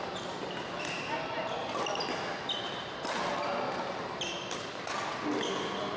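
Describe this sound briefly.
Badminton rackets hitting a shuttlecock during doubles rallies: sharp clicks at irregular intervals, echoing in a large indoor hall, over a steady background of voices.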